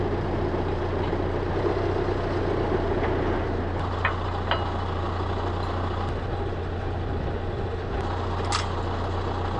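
John Deere 6200 tractor's diesel engine idling steadily, with a few short metallic clicks as the leveller is unhitched from the three-point linkage.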